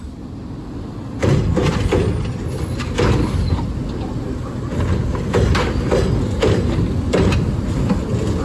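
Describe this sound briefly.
Garbage truck running, with a series of sharp bangs and clanks.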